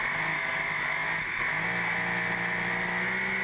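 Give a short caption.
Two-barrel-carburetted sprint car V8 running hard, heard from inside the open cockpit. The engine note holds steady.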